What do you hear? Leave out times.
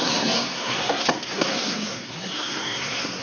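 Radio-controlled monster trucks racing on a concrete floor, their motors and tyres running under people talking in the background, with a few knocks.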